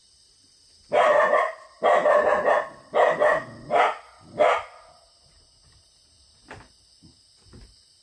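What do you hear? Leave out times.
Young Jindo-mix puppy barking in sharp runs of two to several barks.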